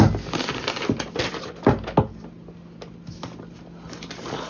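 Sheets of paper being handled and rustled as a sign is picked up. A loud burst of rustling comes right at the start, and there are two sharp taps about two seconds in.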